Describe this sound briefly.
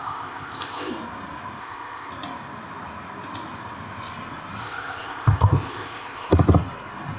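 Computer keyboard keystrokes and mouse clicks, in scattered groups.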